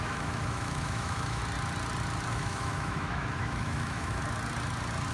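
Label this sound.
rumble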